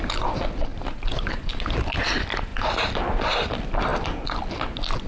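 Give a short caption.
Close-up eating sounds: biting and chewing food, with some crunching.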